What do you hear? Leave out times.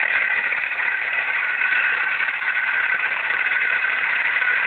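Small battery-powered electric motor of a homemade wooden model tractor whirring steadily as it pulls a loaded trolley, with a couple of faint clicks.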